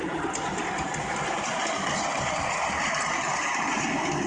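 A 5-inch gauge ride-on miniature train running along its track, making a steady mechanical noise of its drive and wheels on the rails.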